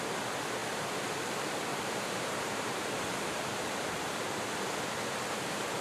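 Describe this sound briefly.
Water pouring over a low rock weir, a loud steady rush of falling water.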